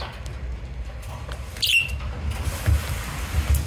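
Budgerigar giving a harsh, rasping 'jaa-jaa' call: a short sharp squawk about two seconds in, the loudest moment, then a longer noisy rasp. The call closely mimics a grey starling's alarm call and seems to be newly learned.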